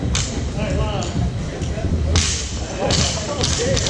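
Barbell loaded with bumper plates striking the rubber gym floor as it is lowered between lifts: three sharp slaps, the loudest about two and a half seconds in. Voices carry in the background.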